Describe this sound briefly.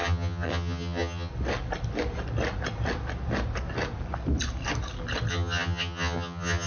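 Biting and chewing of cooked bamboo shoots.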